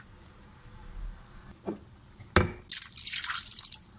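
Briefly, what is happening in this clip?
Thick chicken and potato curry gravy bubbling in a pot.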